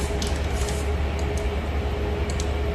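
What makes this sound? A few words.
hum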